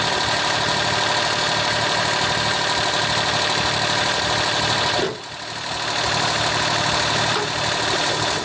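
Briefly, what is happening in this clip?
Compact tractor's engine idling steadily.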